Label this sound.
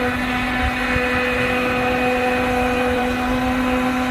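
electric motor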